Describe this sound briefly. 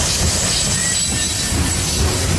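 Last freight cars of a passing train rolling by, steel wheels on the rails, with a few faint brief squeals.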